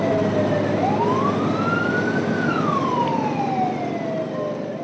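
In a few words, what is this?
siren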